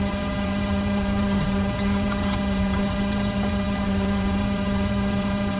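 Steady electrical mains hum in the recording, with a few faint clicks about one and a half to three seconds in.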